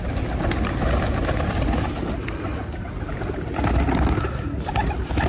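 A flock of domestic pigeons feeding at close range, cooing, with wings flapping. A louder burst of noise comes about three and a half seconds in and again just before the end.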